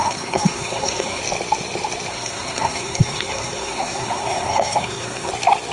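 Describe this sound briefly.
Muffled underwater water sound through a camera housing, with scattered clicks.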